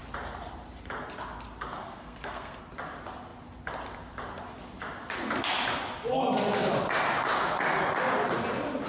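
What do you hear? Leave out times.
Table tennis ball being hit back and forth, a run of sharp clicks off bats and table in quick rallies.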